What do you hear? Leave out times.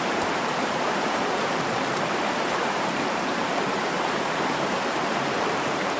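Shallow stream running over stones: a steady rush of flowing water.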